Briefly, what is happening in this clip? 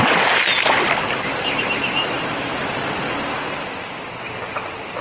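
Beaver slapping its tail on the pond surface.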